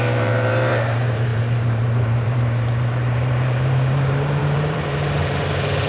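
Ford Escort RS2000 MkII hillclimb race car engine running hard under acceleration as the car climbs toward the listener. Its note rises slowly for about five seconds, then eases off near the end.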